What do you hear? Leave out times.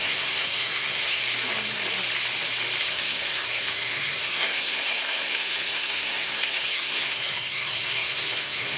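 Chicken drumsticks frying in a shallow pan: a steady sizzling hiss of hot fat.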